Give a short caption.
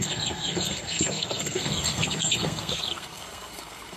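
A group of lavender Cochin chicks peeping and clucking while they peck at feed in a bowl.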